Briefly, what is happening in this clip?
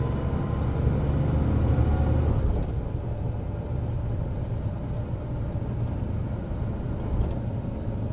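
Mercedes-Benz O407 city bus under way, its horizontal six-cylinder diesel running steadily through the ZF Ecomat automatic gearbox.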